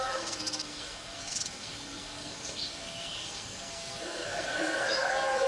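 Distant call to prayer over a mosque loudspeaker: a man's voice holding long notes. It fades to a quieter, lower phrase about half a second in and swells back near the end, with birds chirping.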